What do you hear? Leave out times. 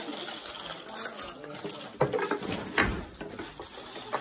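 Hollow cardboard fireworks tubes being handled and bundled by hand, knocking and rustling against each other, with a few sharper knocks.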